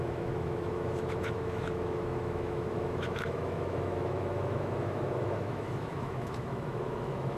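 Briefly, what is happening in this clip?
Road and engine noise heard inside a moving car: a steady low rumble and hiss.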